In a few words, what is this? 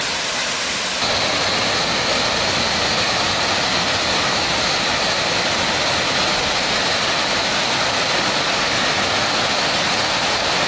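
waterfall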